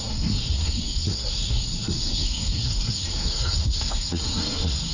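A steady, high-pitched insect chorus outdoors, over a low rumble, with a few light knocks.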